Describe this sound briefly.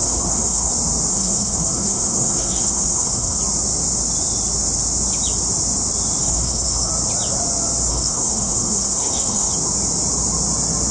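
Steady high-pitched insect chorus.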